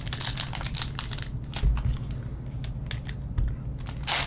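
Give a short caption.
Foil Panini Select trading-card pack crinkling as it is slit open with a box cutter and pulled apart, with the cards rustling against each other.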